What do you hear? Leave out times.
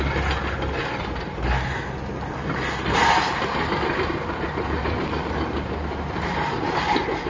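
Shantui SD22F crawler bulldozer's diesel engine running under load, its steel tracks clattering as it pushes snow and debris.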